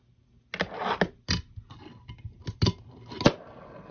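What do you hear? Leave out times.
Fingerboard tricks on a wooden table with a wooden ledge: repeated sharp clacks of the tiny board popping and landing on wood, with the rolling of its small wheels and scrapes of grinds along the ledge between them.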